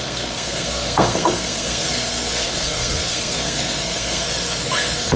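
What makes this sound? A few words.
knock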